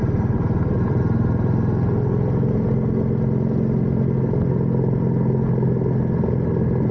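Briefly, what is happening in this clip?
Motorcycle engine running steadily while riding at a cruising pace.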